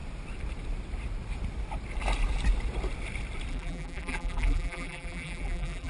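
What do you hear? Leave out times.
Sea kayak being paddled across choppy water: paddle blades dipping and water splashing and lapping against the hull, with wind noise on the microphone and a few sharp knocks.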